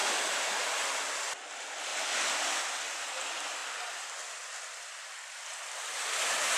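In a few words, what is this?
sea waves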